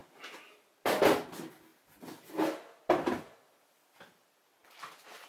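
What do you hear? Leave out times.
Someone rummaging through stored outdoor gear in search of paracord: irregular bursts of rustling with a few sharp knocks, separated by short pauses.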